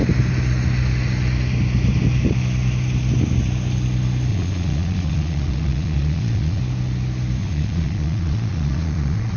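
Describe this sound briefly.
An engine running steadily at constant speed, a loud low hum that holds one pitch throughout.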